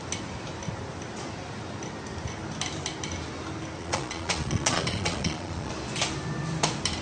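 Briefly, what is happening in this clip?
Metallic clinks and knocks as the gearbox casing of an old Royal Enfield Bullet is worked onto the engine's mounting studs.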